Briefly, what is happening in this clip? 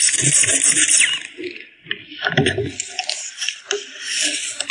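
Metal spatula scraping and rasping across pressed eyeshadow powder in a palette pan.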